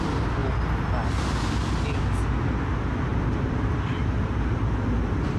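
Steady outdoor background noise: a low rumble of distant road traffic, with faint voices in the distance.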